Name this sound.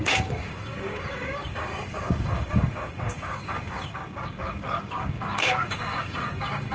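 chicken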